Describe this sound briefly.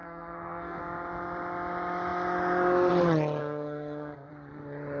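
Chevrolet Corsa 1.6 four-cylinder engine on an open dual exhaust, driven past and revved hard.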